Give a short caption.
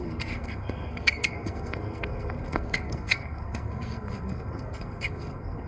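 Tennis rally on an outdoor hard court: scattered sharp pops of racket strikes and ball bounces.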